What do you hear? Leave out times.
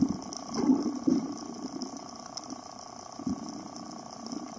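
Underwater sound around a descending freediver.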